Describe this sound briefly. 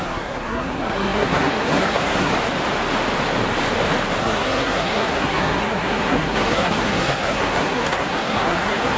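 Ocean surf: small waves breaking and washing up a sandy beach. It is a loud, steady rush of surf that swells and eases only slightly.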